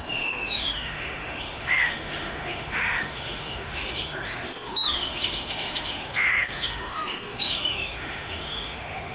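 Several wild birds calling and chirping, one repeating a high phrase of quick sliding notes a few times, over a steady outdoor hiss.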